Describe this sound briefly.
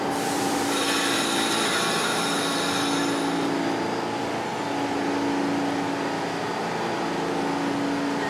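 Subway train pulling into the station and braking to a stop.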